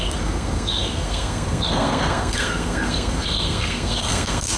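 Small birds chirping, short high chirps repeating every second or so. A single sharp click sounds near the end.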